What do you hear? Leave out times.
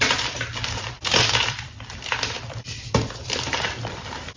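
Soft white chalk blocks crunching and crumbling as hands squeeze and break them apart in a heap of chalk powder.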